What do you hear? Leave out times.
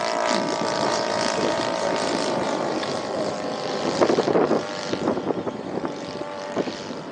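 Model NDN Firecracker's engine and propeller flying past overhead.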